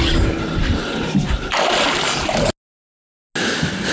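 Lake water sloshing and splashing as a landing net lifts a hooked bass out beside the boat, loudest about two seconds in. The sound then cuts out completely for under a second.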